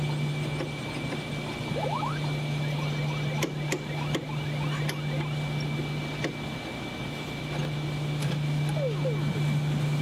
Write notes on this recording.
Sense of Place Audio for Audio Documentary Class